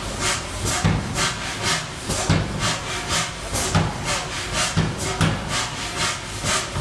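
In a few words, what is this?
power hammer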